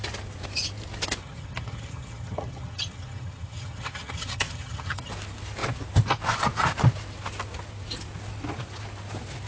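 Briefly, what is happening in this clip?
Light taps and clicks from handling a small electric crepe maker and peeling off thin crepes.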